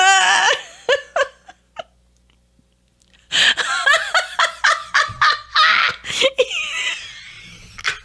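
A woman laughing hard: a high, wavering squeal at the start, a few short bursts, a pause, then a long run of rapid laughter at about four pulses a second that trails off into breathy wheezes.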